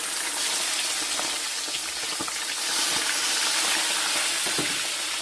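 Milkfish frying in hot canola oil in a wok: a steady sizzle with a few faint clicks and pops. The fish are golden-brown and nearly done.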